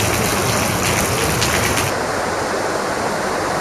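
Heavy rain squall pouring down onto paving stones, a steady rushing hiss. About two seconds in it turns duller, with much less of the high hiss.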